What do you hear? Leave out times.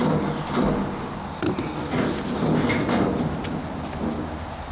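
Scattered knocks and clanks of a metal handle and screwdriver against the sheet-metal smoker cabinet as the rear handle is screwed on. Insects chirr steadily and high underneath.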